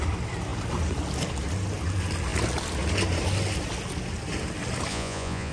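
Wind buffeting the phone microphone with an uneven low rumble, over the wash of small waves against shoreline rocks.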